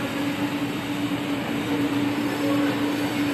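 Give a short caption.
Automatic packing machine for disposable plastic cutlery running, a steady mechanical drone with one constant tone under continuous machine noise.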